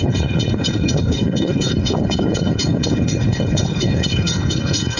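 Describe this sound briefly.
Grade-crossing warning bells ringing rapidly and steadily, with the gates down, over wind noise on the microphone.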